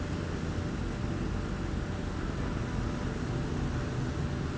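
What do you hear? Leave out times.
Honda NC750X's parallel-twin engine running at a steady cruise inside a road tunnel, mixed with wind and road noise from the motorcycle.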